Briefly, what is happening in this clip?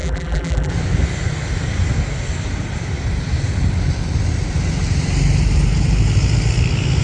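Diesel locomotive engine running as a locomotive-hauled train rolls slowly toward the microphone.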